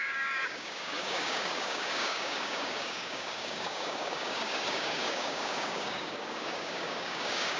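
Steady wash of sea surf on the beach, mixed with wind buffeting the microphone.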